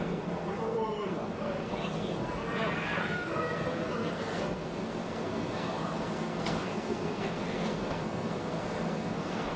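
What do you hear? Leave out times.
Crowd of people talking at once in a busy work area, over a steady low mechanical hum.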